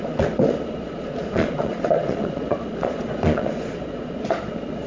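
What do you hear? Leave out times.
Gloved hands kneading soft, sticky pizza dough on a plastic-covered table.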